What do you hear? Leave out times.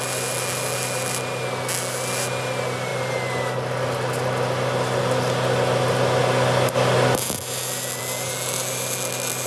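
Electric welding arc on steel giving a steady crackling hiss, with a steady hum and a high whine from the welding machine underneath.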